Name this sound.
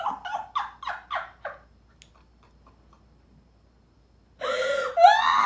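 laughter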